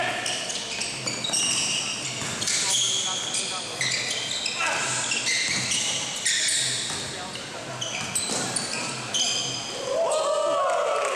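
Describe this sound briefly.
Basketball game on a gym court: the ball bouncing as it is dribbled and sneakers squeaking in short, high chirps on the floor, with the sound echoing around the hall.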